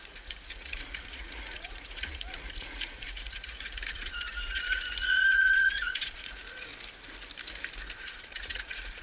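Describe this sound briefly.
Wind buffeting the microphone, a fluctuating low rumble.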